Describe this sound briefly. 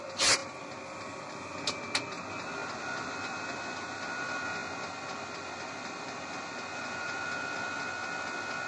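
Chinese 12 V diesel air heater starting up: its blower runs with a steady whine.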